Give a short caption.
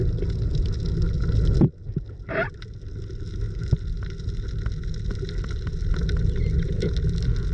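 Muffled water rumble and sloshing on a camera in the sea during a spearfishing dive, with scattered sharp clicks.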